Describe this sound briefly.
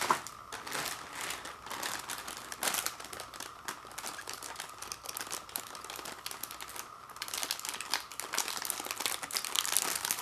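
Plastic film sleeves of Ritz crackers crinkling as they are handled.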